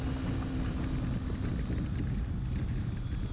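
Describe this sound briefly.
BMW R 1250 GS HP Rallye's 1254 cc boxer twin pulling under way on the road, its pitch rising and falling with the throttle.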